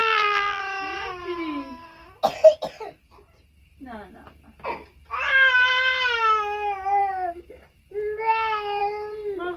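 A young child crying in long, high-pitched wails, three drawn-out cries that each fall in pitch. A single sharp click comes about two and a half seconds in.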